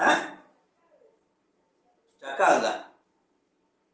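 Two short vocal sounds from a man, each about half a second long and falling in pitch, about two seconds apart.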